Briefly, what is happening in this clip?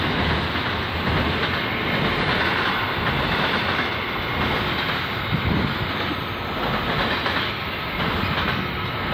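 Freight train rolling past close by.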